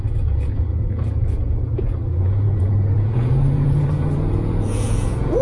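1970 Buick Skylark Custom's four-barrel V8 pulling the car away, heard from inside the cabin: a low engine rumble that rises in pitch as the car accelerates. Near the end a man gives a drawn-out 'ooh'.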